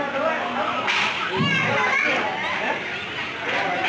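Crowd chatter with children's voices in a large room, broken by a sharp crack about a second in and a short high shout soon after.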